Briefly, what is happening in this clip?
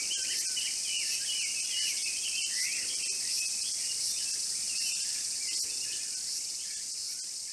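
A steady high-pitched insect chorus.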